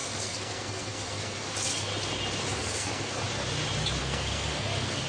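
Roller ice-cream machine running: its motor-driven drum spins with a steady low hum that swells slightly about four seconds in. A few light clicks come as a ladle spreads the mix across the drum.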